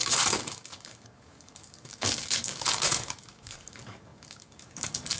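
Foil trading-card pack wrappers crinkling and being torn open by hand, in three short bursts of rustling a couple of seconds apart.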